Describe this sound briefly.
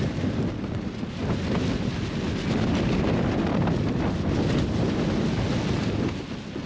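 Strong wind gusts battering a tent's fabric walls, heard from inside the tent.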